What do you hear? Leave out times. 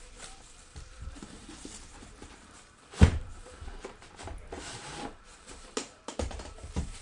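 Handling noise of a cardboard trading card box and its packs on a table: scattered taps and light rustling.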